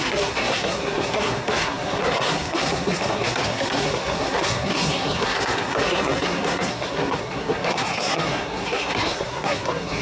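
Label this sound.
steam train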